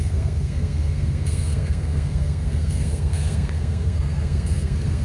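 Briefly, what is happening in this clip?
Car engine running steadily close by, a deep even rumble with no revving.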